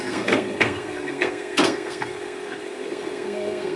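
Fired clay bricks knocking against each other and against the brick roof surface as they are handled and laid: about five sharp clacks in the first two seconds, then a few fainter ones, over a steady faint hum.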